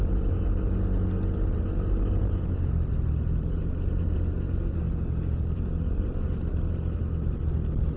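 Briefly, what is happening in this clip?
Yamaha Aerox 155 scooter's single-cylinder four-stroke engine running under way, heard from the rider's seat, its revs rising and easing several times as the scooter speeds up and slows in traffic.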